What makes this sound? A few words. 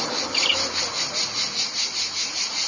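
cicada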